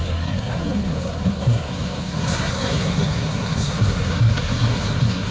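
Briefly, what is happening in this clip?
Massey Ferguson 385 tractor's four-cylinder diesel engine running.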